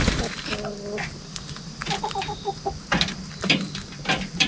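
Backyard chickens clucking softly as they feed, in short calls and a quick run of clucks, with scattered sharp ticks of pecking. A thump right at the start.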